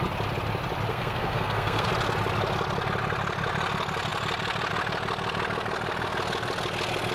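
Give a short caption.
Heritage British diesel locomotives, a Class 25 and a Class 33 with Sulzer engines among them, passing under hard power with their engines thrashing, along with the clatter of the train's wheels on the rails.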